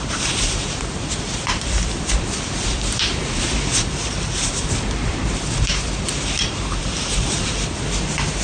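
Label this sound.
knitting needles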